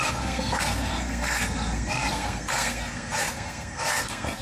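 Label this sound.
dog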